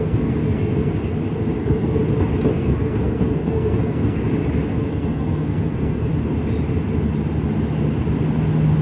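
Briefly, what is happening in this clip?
Diesel-hauled long-distance passenger train passing close along a platform.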